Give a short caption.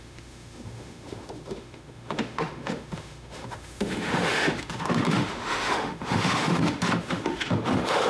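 Scattered knocks and clinks of hand wrenches and bolts on the mower's steel hitch plate.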